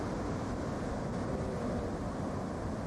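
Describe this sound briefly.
Heavy surf from a big ocean swell: large waves breaking and churning in a steady rushing noise that swells and eases only slightly.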